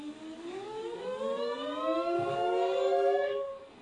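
A slow rising siren-like glide of several tones together, climbing for about three and a half seconds and stopping shortly before the end.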